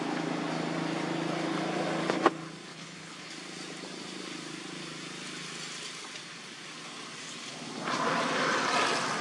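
A steady low motor drone, a running engine, that drops in level after a single sharp click about two seconds in. A broad rustling hiss rises about seven and a half seconds in.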